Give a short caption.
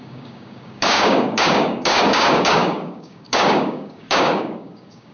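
Handgun shots from several shooters at once.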